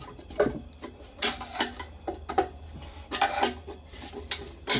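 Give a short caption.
Metal transmission parts and hand tools clinking and knocking during hand disassembly of a 4L80E automatic transmission, in scattered clusters of sharp clicks with quieter gaps between.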